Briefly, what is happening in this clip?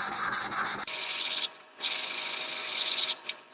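Hand-sanding a square wooden model-rocket nose cone with 150-grit medium sandpaper on a sanding block.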